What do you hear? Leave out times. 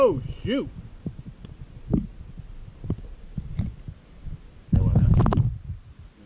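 TIG welding arc.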